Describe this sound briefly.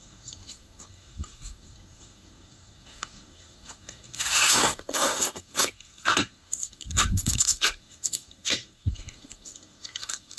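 Glossy slime worked by hand, stretched, squeezed and pulled apart, making sticky tearing and squishing sounds in irregular bursts with quiet pauses between.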